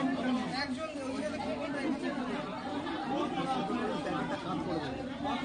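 Several people talking over one another: steady indistinct chatter with no single clear voice.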